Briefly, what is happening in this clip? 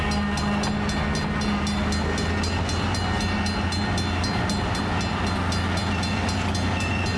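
Slow freight train rolling through a grade crossing: tank cars clanking over the rails under the steady low drone of an approaching diesel locomotive, with a crossing bell ringing.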